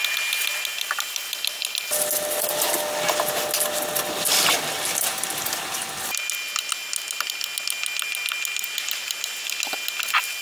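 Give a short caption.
K-Weld battery spot welder firing on nickel strip over lithium-ion cells.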